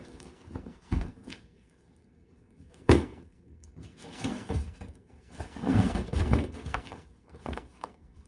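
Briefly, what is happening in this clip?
Packaging being pulled off a boxed wooden step-stool seat: cardboard and plastic wrap rustling and crinkling.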